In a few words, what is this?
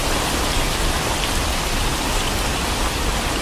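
rain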